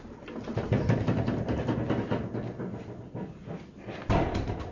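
Footsteps and handling knocks as someone walks through a stairwell, with one louder thump about four seconds in.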